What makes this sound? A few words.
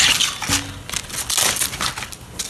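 knife cutting vegetables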